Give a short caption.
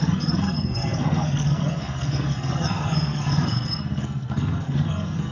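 Motorcycle engine running steadily at low revs while the bike is held on its back wheel.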